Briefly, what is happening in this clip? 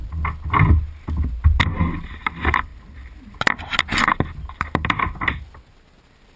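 Knocks, bumps and scrapes on a plastic kayak hull, with rumbling handling noise, picked up through the hull by a camera mounted on the bow deck as the kayak is handled and climbed into. The sound comes in several loud stretches separated by quiet gaps.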